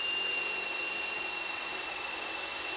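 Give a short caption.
JCB brushless cordless drill driver running at speed, boring a large twist drill bit into a pine 2x4, with a steady high motor whine. The pitch holds steady with no sign of bogging down under the load.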